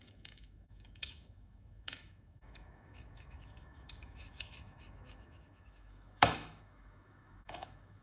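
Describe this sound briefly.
Irregular sharp clicks and taps of small diecast model car parts being handled and worked on, about ten in all.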